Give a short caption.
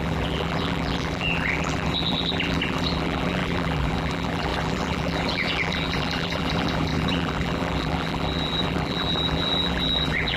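Several songbirds calling and singing over a steady background hiss.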